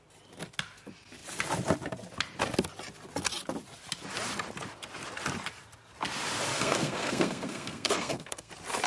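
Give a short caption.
A cardboard chainsaw box being opened and unpacked: flaps and cardboard inserts rustle, scrape and knock in a string of short clicks and thumps.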